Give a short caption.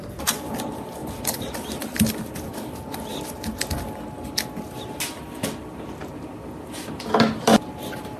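Gloved hands squeezing and mixing crumbly oat-flour scone dough in a glass bowl: soft crumbly squishing and rustling with scattered small clicks.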